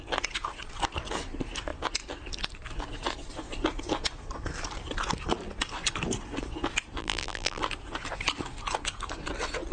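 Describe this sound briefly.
Close-miked eating of roasted beef bone marrow: wet bites, chewing and sticky smacking mouth noises, a dense run of short clicks and smacks throughout.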